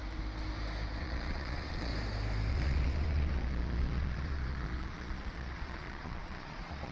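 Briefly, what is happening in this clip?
Steady rushing of a river in flood.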